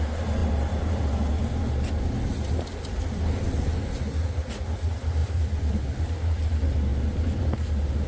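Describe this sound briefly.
Ship's engine running with a steady low drone while the vessel is underway.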